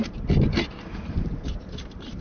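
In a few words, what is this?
fish scaling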